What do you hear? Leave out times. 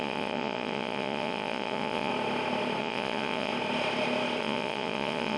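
Motorcycle engine running steadily at cruising speed with wind and road noise, heard from on board the moving bike. The engine note holds steady.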